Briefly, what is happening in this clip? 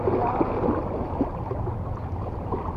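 Sea water sloshing and gurgling around shoreline rocks, slowly getting quieter, with a few small ticks from a cast net's rope being hauled in by hand.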